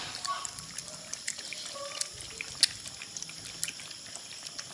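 Several puppies lapping milk with soaked biscuits from a shallow plastic basin: an irregular patter of small wet clicks and slurps.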